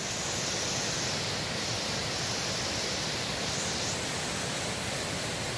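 Steady rushing of the Mangaro waterfall, an even roar of falling water with no breaks.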